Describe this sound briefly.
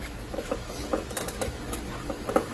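Thick soy-and-honey sauce thickened with cornstarch slurry, bubbling in a pot with fried chicken pieces while it is stirred with a spatula: a faint, steady run of small irregular pops and ticks.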